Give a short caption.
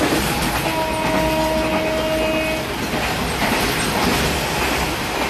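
Train running along the track, heard from the front of the train: a steady rumble with wheels clicking over the rail joints.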